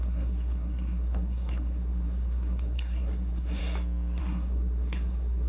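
Close-miked eating: faint wet chewing, lip smacks and small clicks from a mouthful of rice and fried fish, over a loud, steady electrical hum.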